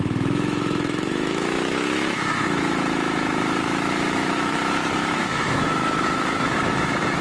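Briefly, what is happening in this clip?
BSA 441 single-cylinder four-stroke motorcycle engine running under way.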